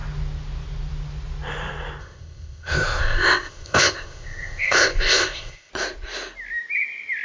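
Short, ragged gasps and breaths of a person lying wounded, with a sharp click about four seconds in, over a low drone that fades out in the first three seconds. Near the end a bird chirps repeatedly.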